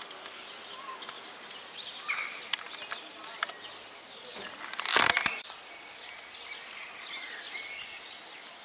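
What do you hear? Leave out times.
Small songbirds singing.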